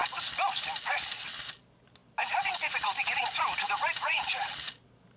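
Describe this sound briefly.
Bandai Legacy Saba talking saber's built-in speaker playing its recorded Saba voice phrases one after another, with short pauses between them. The voice sounds thin, with no bass. The lines are re-recorded by the show's original voice actor.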